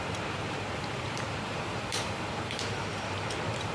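Steady low room hum with a few light clicks and taps, one sharper about two seconds in, from metal bangles being handled.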